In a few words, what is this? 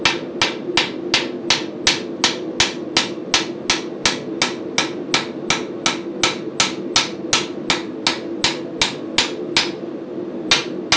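hammer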